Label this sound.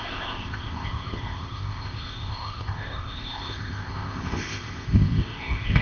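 warbling tone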